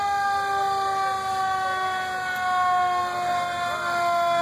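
Fire truck siren sounding one long wail, its pitch falling slowly and steadily after a quick wind-up just before.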